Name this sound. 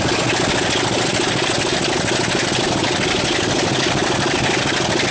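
diesel locomotive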